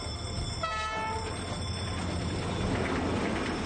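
Train at a level crossing: a short horn blast about a second in, over a steady low rumble that swells toward the end as the train approaches.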